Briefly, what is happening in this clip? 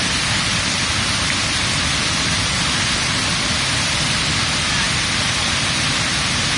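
Steady rush of river rapids: whitewater tumbling over rocks.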